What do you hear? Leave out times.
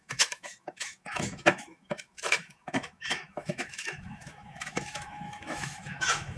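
Steel chisel cutting and prying chips out of a rectangular recess in a wooden slingshot blank: a run of irregular scrapes and small clicks, faint.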